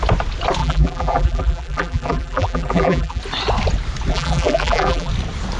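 Irregular small knocks and splashes of water around a fishing kayak, over a low rumble of wind on the microphone.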